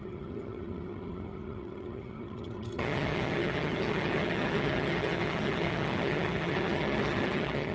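Passenger ferry's engines and machinery: a steady hum with a faint held tone, then, from about two and a half seconds in, a much louder low rumble that fades out near the end.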